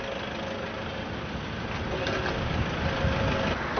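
Steady motor-vehicle engine and road-traffic rumble with no distinct events, a thin high whine showing briefly near the end.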